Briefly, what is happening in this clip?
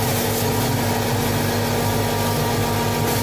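Automatic coffee machine running with a steady mechanical hum.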